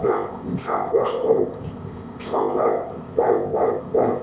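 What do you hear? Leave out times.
Dogs barking in the kennels of an animal shelter.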